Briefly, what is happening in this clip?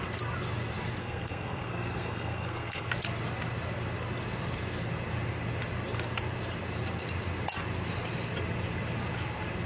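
Scattered metallic clicks and clinks of an adjustable wrench and metal pump fittings being handled during a pressure washer repair.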